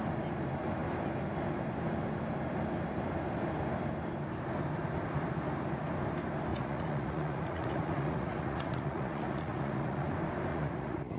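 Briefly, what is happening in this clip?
Steady jet airliner noise, a constant rumble and rush of engines and airflow.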